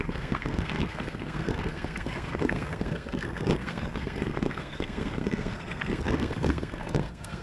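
Mountain bike riding over a rough track: irregular crunching and rattling of tyres and bike, with a low rumble underneath.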